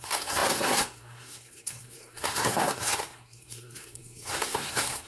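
Plastic bag of frozen corn on the cob crinkling in several short bursts as pieces are taken out and put into a pot of boiling water. A faint low hum runs underneath.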